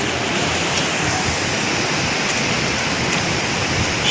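Steady rushing background noise, with a short high-pitched chirp near the end.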